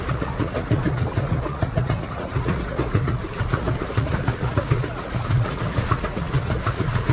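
A pedal boat moving through the water: water splashing and slapping close to the hull, with a low churning that swells and fades about once a second.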